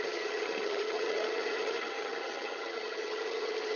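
Hydraulic pump of a 1:14.5-scale Wedico RC CAT 345 D excavator running with a steady mechanical whine while the boom and bucket work.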